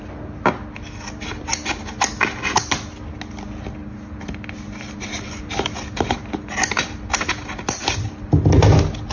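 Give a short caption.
Scissors snipping orange paper trimmed around a plastic cup, in irregular cuts mixed with paper being handled.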